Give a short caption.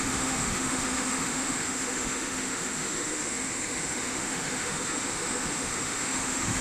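BMW M50 straight-six idling steadily from cold, its VANOS unit freshly reassembled. The knock it used to make is almost gone when cold, only very faint.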